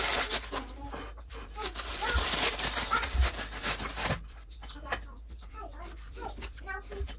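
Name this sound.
paper wrapper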